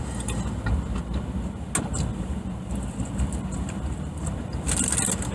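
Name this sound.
paper wrapper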